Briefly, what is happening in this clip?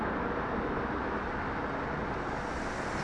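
Road traffic.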